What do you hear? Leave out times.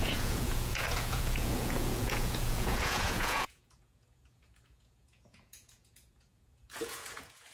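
Quick small metallic clicks and taps of hand tools and parts working the connecting-rod bolts of a bare LS engine block, over a steady low hum.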